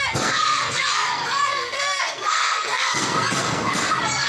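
A group of children shouting together in chorus as they march, raising their fists, much like chanted slogans. Low thuds sound underneath, near the start and again past the middle.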